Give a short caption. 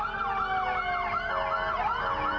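Several emergency-vehicle sirens on police cars and fire trucks sounding at once.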